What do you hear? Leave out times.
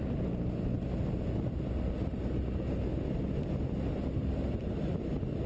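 BMW motorcycle engine running at road speed, heard from the rider's seat with steady wind rumble on the microphone. The engine note rises and falls a few times with throttle and gear changes.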